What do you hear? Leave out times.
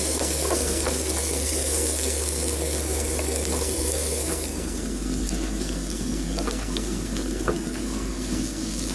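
Food sizzling as it fries in oil in a pan, with a steady hiss and a few light taps of a stirring utensil against the pan.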